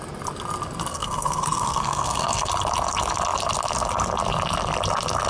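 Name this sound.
pouring liquid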